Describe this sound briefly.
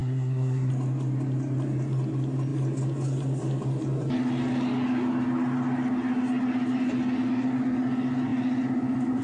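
HO-scale model train running along the track, its small electric motor giving a steady hum with the rattle of wheels on the rails, picked up by a camera riding on the train.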